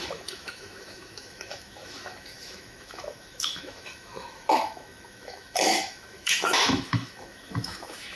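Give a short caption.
Close-miked eating sounds from a mouthful of pounded yam fufu and egusi soup: scattered wet smacks and clicks of chewing and swallowing.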